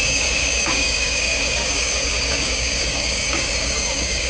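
Museum train running: a steady low rumble with an even hiss over it, and a couple of faint clicks.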